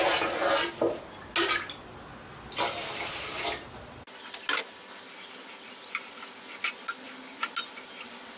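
Metal spoon stirring glutinous rice and coconut milk in a rice cooker's inner pot: swishing of liquid with the spoon scraping against the pot, then a run of light clicks and taps in the second half.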